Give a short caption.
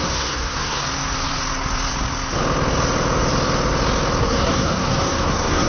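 Compressed-air paint spray gun hissing as paint is sprayed onto a bus's lower side panel.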